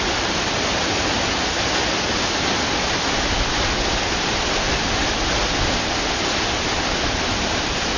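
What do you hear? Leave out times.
Waterfall in full spate, swollen with snowmelt, pouring into its plunge pool and the river below: a loud, steady rush of water.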